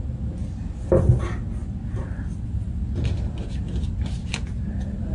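Hands handling yarn wound on a cardboard bobbin around a wooden embroidery hoop: faint rustles, scrapes and light clicks, with a soft knock about a second in.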